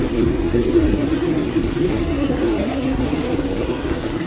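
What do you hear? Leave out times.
Boeing 787-9 airliner's jet engines running steadily, a level hum over an uneven low rumble.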